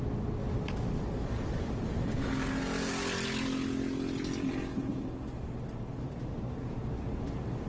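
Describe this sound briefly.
Heavy-goods-vehicle camping-car's engine running steadily.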